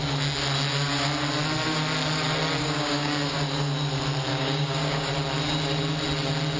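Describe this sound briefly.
Hexacopter's electric motors and propellers humming steadily in flight.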